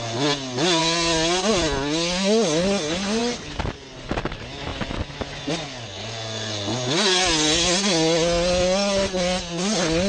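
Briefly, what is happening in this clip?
2019 Husqvarna TC85's 85 cc two-stroke engine on a motocross ride, its revs climbing and falling again and again as the throttle is opened and closed through the track, with two longer drops to low revs.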